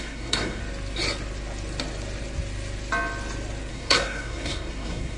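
Spice paste and spring onions frying in hot oil in a metal wok with a steady sizzle, stirred with a metal slotted spatula that scrapes and clinks against the pan about seven times, a few strokes ringing briefly. The loudest clank comes about four seconds in.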